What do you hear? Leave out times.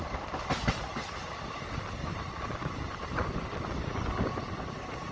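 Hubballi–CSMT express train's coaches running past on a curve: a steady rumble of wheels on rail, with a few sharp clicks as wheels cross rail joints.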